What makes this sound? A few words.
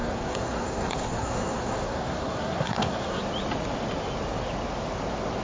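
ambience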